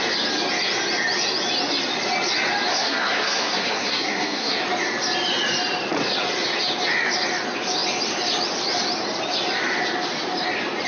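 Small birds chirping, many short high chirps repeating over steady background noise, with one sharp click a little after halfway through.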